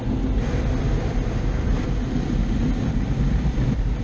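Automatic car wash machinery running, a loud steady roar heard from inside the car's cabin.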